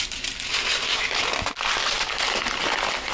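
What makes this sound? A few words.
paper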